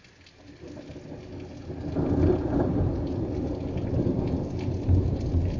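Thunder from a nearby lightning strike rolling in: a rumble builds from about a second in and becomes a loud, sustained, uneven roll from about two seconds in. Steady rain falls throughout.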